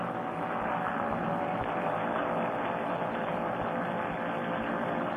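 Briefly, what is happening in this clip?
Paramotor trike's engine droning steadily in flight, a constant hum with no change in pitch, sounding muffled with no high end.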